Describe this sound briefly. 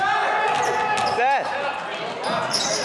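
A basketball bouncing on a hardwood gym floor during live play, against steady shouting and chatter from players and spectators in a large, echoing hall.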